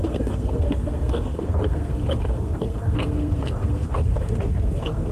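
Close-up chewing of pork liver igado and rice, with many small irregular mouth clicks.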